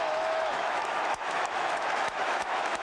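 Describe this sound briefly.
Large football stadium crowd cheering and applauding a home goal, a steady dense noise of many voices and clapping.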